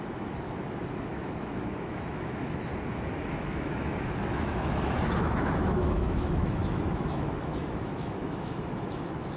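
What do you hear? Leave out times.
A steady rush of outdoor noise.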